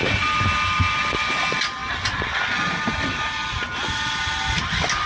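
MiPosaur robot dinosaur toy's small electric motors whining as it drives on its wheels, the whine stopping and starting, with scattered light clicks and knocks.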